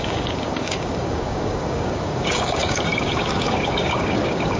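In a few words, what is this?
pouring water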